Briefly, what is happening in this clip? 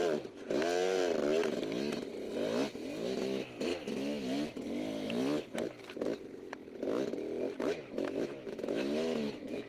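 Kawasaki KX250 two-stroke dirt bike engine revving up and down over and over as the rider blips and rolls the throttle through tight turns.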